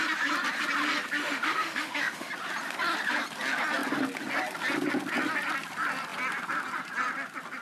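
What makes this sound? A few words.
duck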